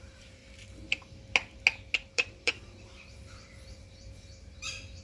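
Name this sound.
parakeet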